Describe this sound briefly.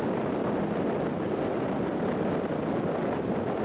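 Steady road and wind noise from a car cruising at about 60 km/h, with tyres on the road and air moving past. It holds at an even level with no change in pitch.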